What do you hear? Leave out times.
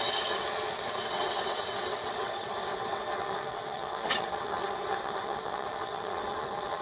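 Motor-driven cutaway radial aircraft engine display starting up abruptly and turning its crankshaft, rods and propeller.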